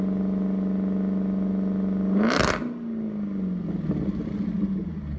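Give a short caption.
2010 Jaguar XK's 5.0-litre V8 through a Spires Stage 2 stainless steel exhaust, revved while stationary.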